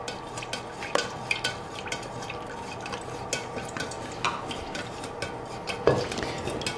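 Fragrance oil being stirred into melted soy wax in a stainless steel pouring pitcher. The utensil gives small, irregular clicks and scrapes against the metal, with a couple of sharper knocks.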